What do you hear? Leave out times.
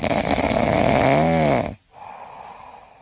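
Domestic cat snoring in its sleep.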